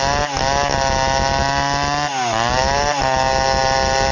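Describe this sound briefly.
Stihl 070 two-stroke chainsaw ripping a log lengthwise at full throttle, its engine note steady.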